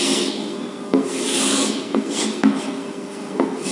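Chalk scraping across a blackboard in short strokes as figures and boxes are drawn, with a few sharp taps where the chalk meets the board.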